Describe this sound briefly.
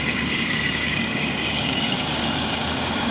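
Rice combine harvester's diesel engine running steadily, with a faint high whine over the hum, while the machine sits stuck in deep paddy mud.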